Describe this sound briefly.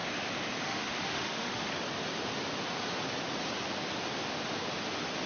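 Steady rush of ocean surf.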